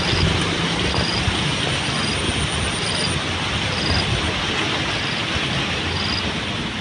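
Insects chirping: a short high chirp repeating about once a second over a fine, continuous high trill, against a steady hiss and low rumble.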